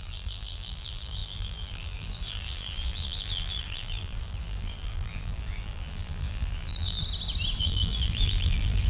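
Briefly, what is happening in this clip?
Outdoor ambience of small birds singing, many short repeated trills and chirps over a low steady rumble, fading in gradually from near silence.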